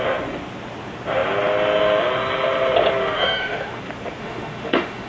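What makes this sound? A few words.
cat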